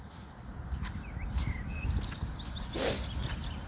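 Outdoor sound on a handheld phone: a low wind rumble on the microphone with footsteps, a few faint short high chirps near the middle, and a brief rush of noise about three seconds in.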